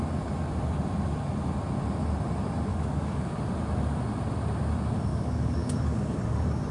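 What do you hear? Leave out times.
Steady low rumble of an airliner cabin in flight on approach: engine and airflow noise heard from inside the cabin.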